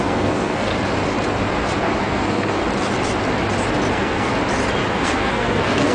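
Steady rushing background noise, with a few faint sharp clicks a second or two apart from tailor's shears cutting through folded fabric.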